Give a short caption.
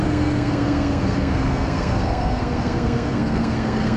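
Ursus 1224 Turbo tractor's six-cylinder turbo-diesel engine running under way, heard from the cab.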